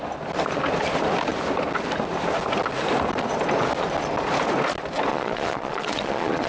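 A 4x4's tires rolling over a rocky dirt mountain road: a steady crunching rumble with many irregular knocks and clicks as stones strike and rattle under the vehicle.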